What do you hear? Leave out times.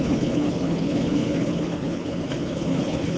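A steady low droning hum.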